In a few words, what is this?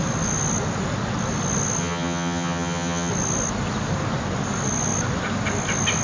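insect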